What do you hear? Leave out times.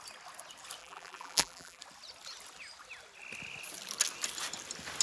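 Steady rush of a fast-flowing river, with scattered sharp clicks and taps from handling a fishing rod and baitcasting reel.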